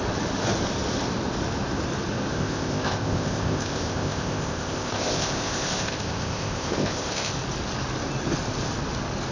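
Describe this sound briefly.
A passing cabin cruiser's engines run with a steady low drone, mixed with water washing along the hull and wind buffeting the microphone.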